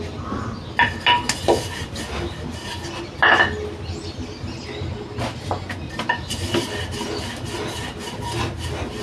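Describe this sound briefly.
Wooden rolling pin rolling out thin samosa dough on a floured granite countertop: a soft, low rubbing, broken by a few sharp knocks.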